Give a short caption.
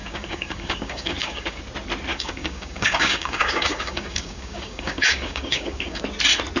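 Close-up eating sounds: a steel fork clinking and scraping on a stainless steel plate, with chewing and other mouth sounds from someone eating spicy black bean noodles and boiled eggs.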